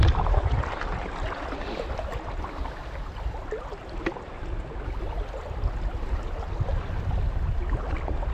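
Fast river current rushing around a wading angler's legs, with a low rumble of wind on the microphone.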